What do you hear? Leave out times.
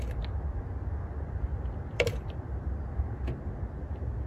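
A small bird pecking at a pickup truck's side window glass.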